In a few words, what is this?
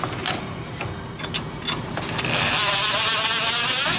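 air tool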